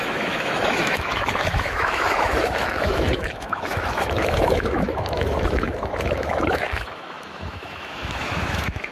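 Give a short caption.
Stream water rushing and splashing over rocks, heard up close as a steady rushing noise.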